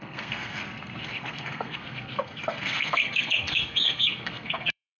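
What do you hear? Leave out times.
Chickens clucking, with fast runs of short high calls.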